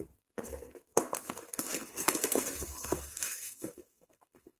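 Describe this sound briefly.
Foil trading-card packs (Panini Elite Extra Edition Baseball) being handled and torn open by hand, crinkling and rustling, with cardboard hobby boxes moved about on the table. The rustling comes in short bursts with brief pauses between them.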